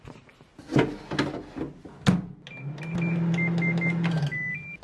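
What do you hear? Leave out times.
A few clicks and knocks.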